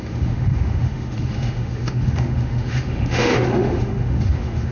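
Charcoal lumps clinking and scraping as they are shifted by hand in a steel barbecue drum, a few light clicks, over a steady low rumble. About three seconds in comes a short, louder hissing scrape.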